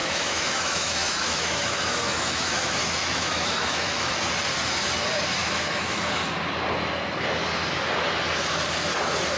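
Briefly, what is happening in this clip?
Steady rushing hiss of outdoor background noise.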